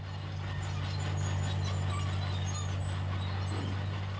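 Diesel engine of a Caterpillar crawler bulldozer running with a steady low drone, swelling up over the first second.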